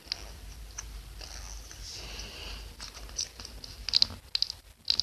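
Small plastic Rubik's Cube piece fiddled with by fingers: a soft rubbing sound, then a run of light plastic clicks that come in two quick clusters near the end.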